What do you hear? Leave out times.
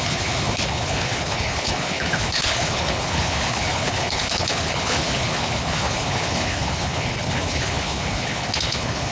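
Light clicks and taps of a hex key working a frame slider's mounting bolt. Some come singly and some in quick runs of three or four, over a steady low hum.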